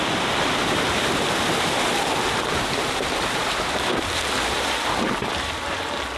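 Water splashing and rushing as a Ford F-150 Lightning electric pickup fords a shallow creek, with no engine sound. Then a few short, sharp knocks as its tyres climb over rocks.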